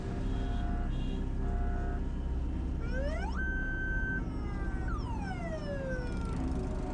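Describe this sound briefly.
Police vehicle siren giving one wail.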